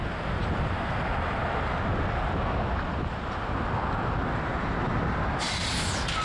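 Steady road, wind and traffic noise from a bicycle ride through city streets. Near the end comes a short, sharp hiss of air, then a steady high-pitched squeal.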